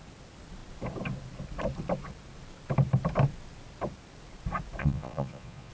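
Small knocks and splashes of water against a plastic kayak hull as the kayak moves on the lake, coming in clusters roughly once a second.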